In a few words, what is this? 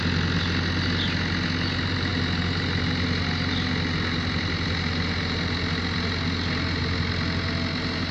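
tractor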